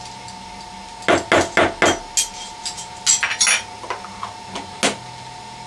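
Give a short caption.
A metal teaspoon tapping and clinking against containers as yeast nutrient is spooned out.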